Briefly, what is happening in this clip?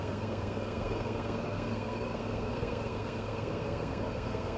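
Motorcycle engine heard from the rider's own bike under way.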